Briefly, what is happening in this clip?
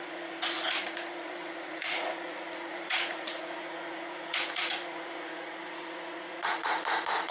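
Hand potato masher knocking against a metal saucepan while mashing potatoes.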